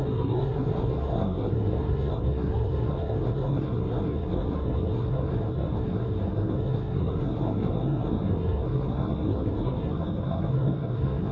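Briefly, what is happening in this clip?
Steady drone of a Van's RV light aircraft's piston engine and propeller heard from inside the canopy in cruise flight.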